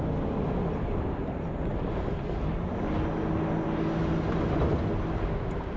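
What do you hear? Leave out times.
A vehicle engine running steadily under a broad rush of wind and travel noise.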